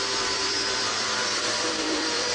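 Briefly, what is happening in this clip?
DYLECT Ultra Flow Plus 1900-watt electric pressure washer running steadily: a motor whine over an even hiss.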